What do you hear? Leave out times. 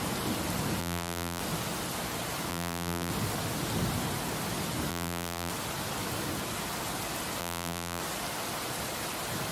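Heavy rain pouring steadily, a dense even hiss of drops on a hard surface.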